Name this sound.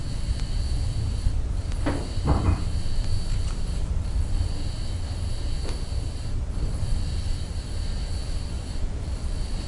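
sniffing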